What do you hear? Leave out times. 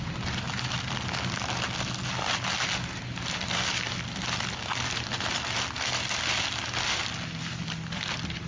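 Thin plastic courier pouch and product wrapping crinkling and rustling as a parcel is opened and handled by hand, with irregular sharp crackles.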